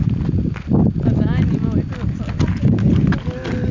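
Wind rumbling and buffeting on the camera microphone, with people's voices mixed in and a short wavering voice-like call about one and a half seconds in.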